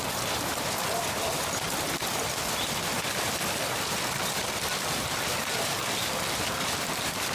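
Several horses moving over a sand arena: soft, muffled hoofbeats mixed into a steady noise, with a few faint clicks.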